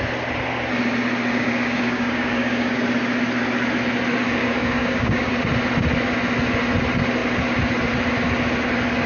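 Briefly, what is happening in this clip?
Handling noise from a small figurine and its packaging being held and moved.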